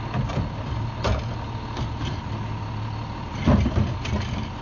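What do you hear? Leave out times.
Autocar automated side-loader garbage truck pulling up and running its engine at raised revs while its hydraulic arm grabs, lifts and dumps curbside carts, with a steady whine. Several sharp bangs come as the carts are shaken out into the hopper, and air brakes hiss.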